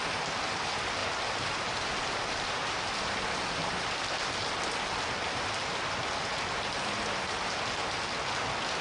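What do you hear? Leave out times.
Steady rain falling, an even wash of drops with no change in strength.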